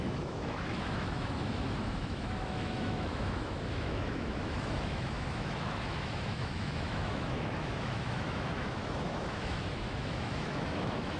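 Tandem skydive freefall: rushing wind blasting across the camera's microphone, a loud, steady roar with no break.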